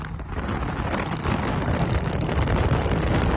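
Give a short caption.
Highway vehicle noise: a Harley-Davidson V-twin cruiser with long fishtail exhaust pipes running alongside a moving car, over the car's road and wind rush.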